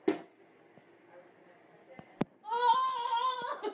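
A tossed plastic bottle lands with a thud just after the start, and a sharp knock follows about halfway through. Then a person gives one long shout lasting about a second, the loudest sound.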